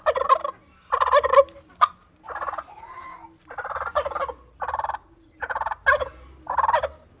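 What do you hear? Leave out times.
A flock of domestic turkeys and geese calling.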